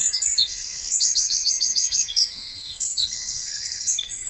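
Birds singing in the background: many high chirps and fast trills of repeated short notes, over faint hiss.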